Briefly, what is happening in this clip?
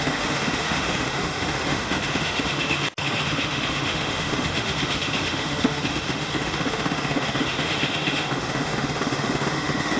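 Antique circular-saw sawmill running steadily: its drive engine, belts and spinning blade make an even, pulsing mechanical sound, with a higher whine that comes and goes several times.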